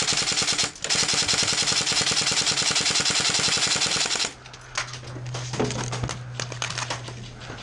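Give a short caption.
Airsoft rifles firing: scattered single shots and short bursts.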